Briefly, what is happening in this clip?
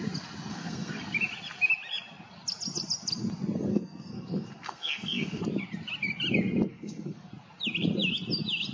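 Brown thrasher singing: a long run of varied, short chirping and sliding phrases in quick succession, over an uneven low background rumble.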